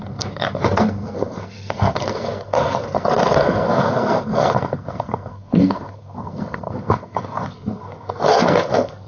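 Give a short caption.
Chocolate packaging handled close to the microphone, crinkling and rustling in irregular bursts with scattered sharp clicks.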